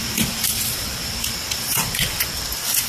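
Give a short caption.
Whittling knife, a boning knife reworked for carving, slicing shavings from a block of Eastern white pine.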